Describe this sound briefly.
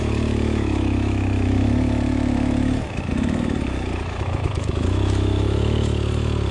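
KTM 300 EXC two-stroke enduro engine catching and starting right at the outset.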